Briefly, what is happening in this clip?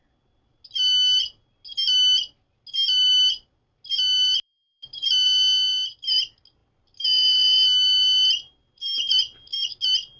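Piezo buzzer on a simple BC547 metal-detector circuit beeping in short, high-pitched pulses as metal objects come near its search coil.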